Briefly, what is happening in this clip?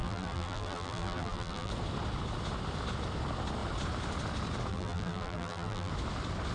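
Vehicle driving along a rough dirt road: a steady, loud rumble of engine and tyres on the track.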